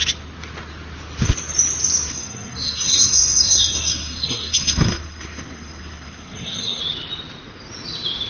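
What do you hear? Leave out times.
Birds chirping and calling, with a few clicks.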